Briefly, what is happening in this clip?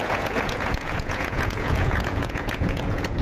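Large audience applauding.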